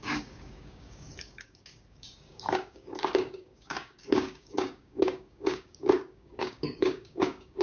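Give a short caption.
Close-up chewing of raw basmati rice.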